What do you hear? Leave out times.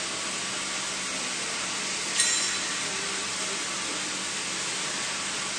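OUYIGANG 1250-type stainless steel sheet 8K mirror-finish polishing machine running.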